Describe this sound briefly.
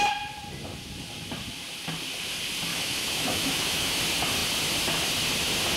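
A steam locomotive whistle.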